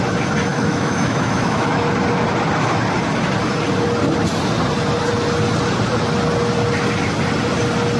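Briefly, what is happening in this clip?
Glass jar handling line running in a factory hall: a steady machine hum with a constant mid tone.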